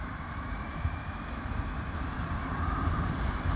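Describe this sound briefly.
Motorcycle riding at road speed: the engine runs under a heavy low rumble of wind on the microphone, slowly getting louder.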